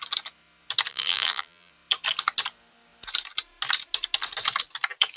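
Computer keyboard typing: rapid keystrokes in uneven bursts with short pauses between them.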